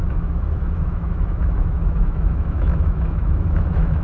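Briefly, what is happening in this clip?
Steady low rumble of a car's engine and road noise while driving, picked up by a dashcam's microphone.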